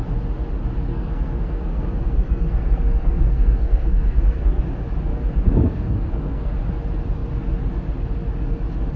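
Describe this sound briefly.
Steady low rumble of a ferry's engines underway.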